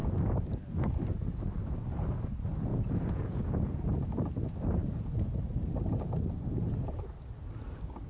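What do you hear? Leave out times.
Wind buffeting the action camera's microphone on open water: a loud, low rumble that swells and drops in irregular gusts.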